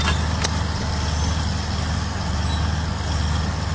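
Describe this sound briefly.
Bulldozer's diesel engine running steadily as a low drone.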